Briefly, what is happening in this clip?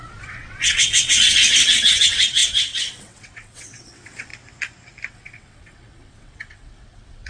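Stray cats at a food tray.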